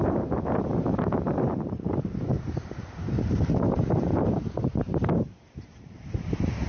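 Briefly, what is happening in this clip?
Wind buffeting a mobile phone's microphone in irregular gusts.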